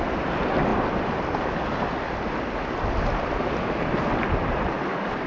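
Wind buffeting the microphone over a steady rushing of sea and waves.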